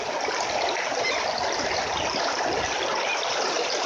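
Shallow creek running steadily over a gravel bed, a constant even rush of water.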